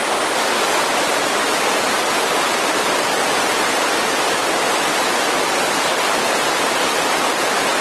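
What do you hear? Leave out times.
Mountain creek rushing over boulders in whitewater rapids: a steady, unbroken rush of water.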